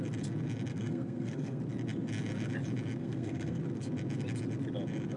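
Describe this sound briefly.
Steady airliner cabin noise from the engines and airflow during the descent for landing, with a few faint scratchy clicks over it.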